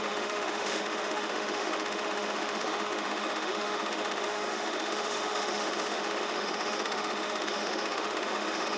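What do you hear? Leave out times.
Film projector running: a steady motor hum under a fast mechanical clatter.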